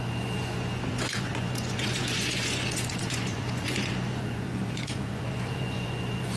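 Steady low hum of the room, with a few sharp light clicks about a second and a half and four and a half seconds in and a short rustle in between.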